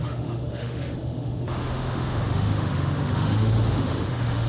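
Toyota FJ Cruiser's V6 engine running at low speed as the 4x4 creeps through mud on a dirt track, a steady low hum that grows louder as it comes closer. About two seconds in, a steady hiss joins it.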